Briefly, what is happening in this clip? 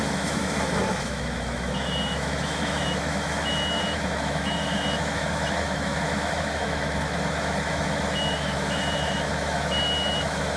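Kubota SVL90 compact track loader's diesel engine running steadily while it drives an AFE SS Extreme brush mulcher head.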